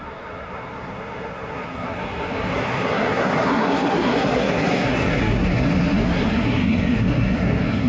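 Electric passenger train, a DB electric locomotive hauling double-deck coaches, passing close by: a rush of wheels on rails that builds as it approaches and is loudest from about three and a half seconds in, with a low rumble and a steady hum as the coaches roll past.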